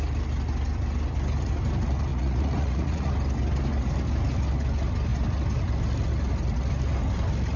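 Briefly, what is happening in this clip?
Auster light aircraft's piston engine running at low power, heard from inside the cockpit as the plane rolls along a grass strip after landing.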